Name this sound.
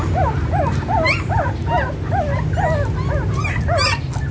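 puppy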